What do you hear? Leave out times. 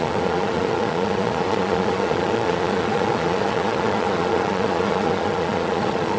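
Steady mechanical hum over a constant hiss.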